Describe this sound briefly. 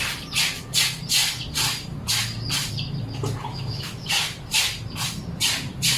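Clothes being scrubbed by hand in a washtub.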